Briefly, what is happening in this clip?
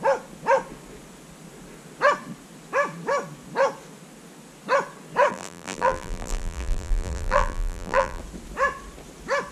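Hunting dog barking at bay, holding a wild boar.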